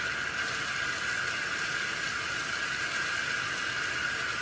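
Bathtub faucet running, water pouring steadily into the tub with the drain stopper closed, as a little water is run in to test a newly installed tub drain for leaks.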